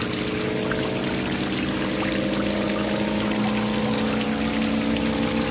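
Small rock waterfall splashing steadily into a garden pond.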